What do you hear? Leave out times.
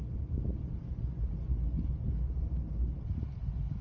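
Wind buffeting the microphone of a camera carried along on a moving road bike, a steady heavy low rumble.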